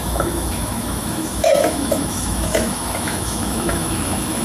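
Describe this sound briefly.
Metal spoon scraping and clinking against a tin can and a stainless steel pot while thick condensed cream of chicken soup is scooped out of the can.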